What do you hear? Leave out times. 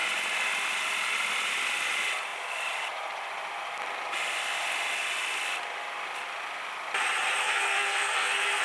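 Metal lathe turning a large metal ring, with a carbide-insert tool cutting its face and bore: a steady scraping noise of the cut over the steady whine of the lathe's motor and gears. The level and character jump abruptly several times, as between separate cuts.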